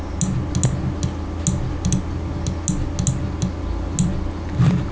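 About seven faint computer mouse clicks, several in pairs less than half a second apart, over near-silent room tone.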